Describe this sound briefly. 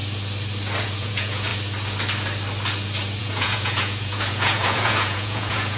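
Steady low hum of aquarium equipment.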